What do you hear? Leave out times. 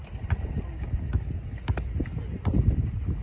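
A basketball bouncing and striking on an outdoor court: several sharp knocks.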